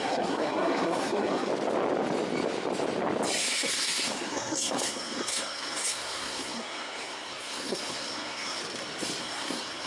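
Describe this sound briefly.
Autorack freight cars rolling past: a steady rumble of steel wheels on rail, with repeated clicking and knocking over rail joints.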